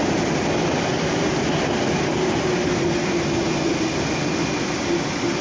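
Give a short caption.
Running noise inside a Moscow Metro 81-765 "Moskva" train car: a steady rumble of wheels on rails and running gear.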